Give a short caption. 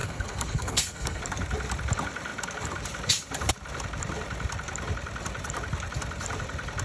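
Small vertical single-cylinder hit-and-miss engine, a 1½ HP Rawleigh-Schryer, running with a fast, steady mechanical clatter.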